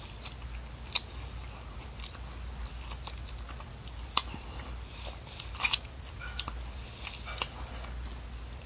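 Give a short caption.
Mouth sounds of sucking and eating the soft, fibrous flesh of a peeled ripe mango: irregular sharp smacks and sucking clicks.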